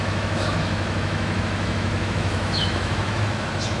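A steady low mechanical hum, with a few short, high chirps that fall in pitch.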